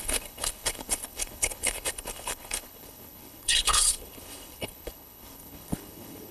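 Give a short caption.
Knife sawing through a baked sub on a super crispy French roll.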